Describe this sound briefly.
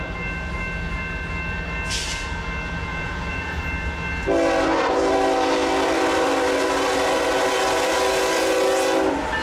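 BNSF diesel freight locomotive's multi-chime air horn sounding a series of blasts for a grade crossing as the train approaches, with the engines' low steady rumble beneath.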